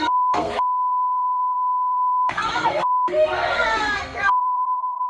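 Censor bleep: a steady beep tone cuts in four times over the raised voices of people in a scuffle, blanking them out each time; the longest bleep lasts well over a second and another closes the stretch.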